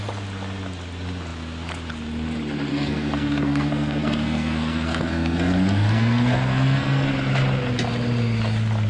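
Jeep Wrangler Rubicon engine pulling slowly past at close range. It grows louder, rises in pitch about six seconds in and eases off again about two seconds later. Small scattered clicks of gravel crunch under the tyres.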